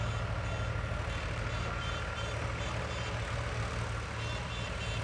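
Heavy diesel engine running steadily at an even, low pitch. A faint thin whine sits above it through the first half.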